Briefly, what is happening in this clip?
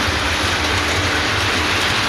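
OO gauge model train, a Bachmann GWR Hall Class locomotive hauling coaches, running along the track: a steady rumble of wheels on rail over a low hum.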